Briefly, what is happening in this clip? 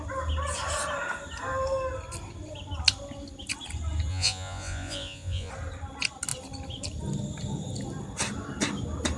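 Chickens clucking, with a rooster crowing several times, over small sharp clicks of a utensil on a china plate.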